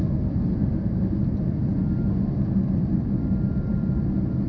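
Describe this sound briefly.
Jet airliner cabin noise heard from a window seat over the wing: a steady, even rumble of engines and airflow, strongest low down, that doesn't change.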